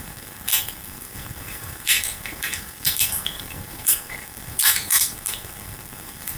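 Small plastic Lego bricks clicking as they are handled and pressed together: a quiet, irregular series of sharp clicks, some in quick pairs.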